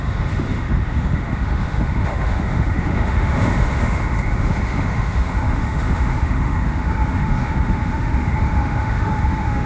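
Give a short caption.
Ice-breaking tug William H. Latham pushing through broken river ice: a continuous low rumble of engine and grinding ice.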